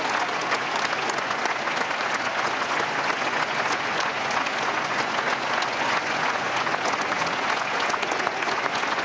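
Audience applauding steadily, a dense mass of many hands clapping at an even level.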